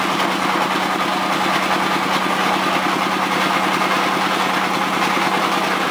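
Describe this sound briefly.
Mechanical oil expeller running: a steady, unbroken machine hum with an even whine.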